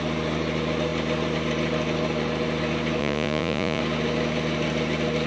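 Sand-dredging pump engine running at a steady, even speed, a constant drone with no change in pitch.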